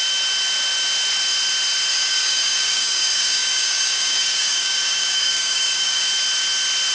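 DeWalt DCD999 brushless cordless hammer drill/driver drilling through quarter-inch steel angle iron on high speed. The motor whine spins up at the start, holds one steady pitch and runs smoothly, then stops at the end.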